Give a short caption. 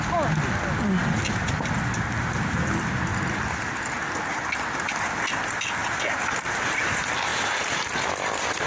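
A horse trotting on a sand arena: faint, soft hoofbeats.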